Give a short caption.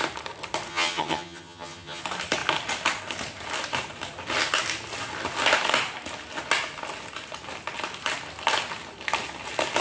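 Plastic packaging crinkling and rustling in irregular bursts as it is pulled and torn open by hand.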